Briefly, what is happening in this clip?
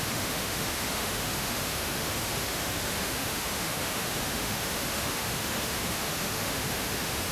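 Waterfall rushing: a steady, even noise that does not change in level.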